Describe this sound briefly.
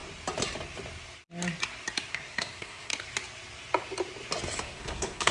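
A metal spoon stirring chicken wings through sizzling sriracha-butter sauce in a stainless steel pot, with frequent sharp clinks of the spoon against the pot over a steady sizzle.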